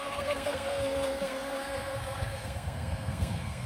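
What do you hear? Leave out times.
Radio-controlled speedboat's motor whining at a steady high pitch as the boat runs across the water.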